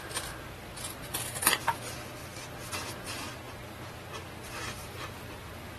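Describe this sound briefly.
Scissors snipping through inkjet-printed fabric still on its freezer-paper backing: a few faint, short cuts.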